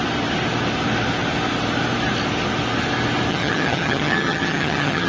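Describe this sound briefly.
Car engine and road noise heard from inside the cabin while driving slowly, a steady hum.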